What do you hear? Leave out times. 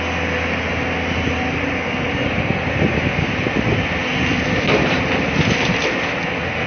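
Large tracked excavator's diesel engine running steadily.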